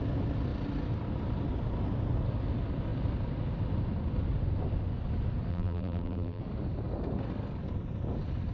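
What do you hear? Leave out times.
Single-cylinder four-stroke engine of a 2018 KTM 500 EXC-F dirt bike running while riding.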